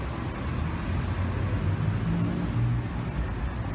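Steady low rumble of road traffic, with a few faint low tones briefly past the middle.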